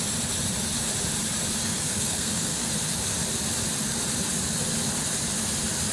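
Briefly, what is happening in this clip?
Steam locomotive 44871, an LMS Stanier Black Five built at Crewe in 1945, standing with its safety valves blowing off.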